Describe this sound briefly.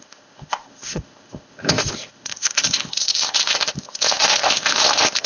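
Plastic wrapping of a trading-card pack torn open and crumpled by hand.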